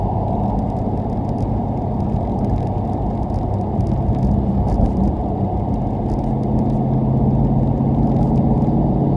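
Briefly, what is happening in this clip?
2019 Dodge Challenger Scat Pack's 392 HEMI V8 running through a mid-muffler delete with Dynomax Mini Bullet mufflers.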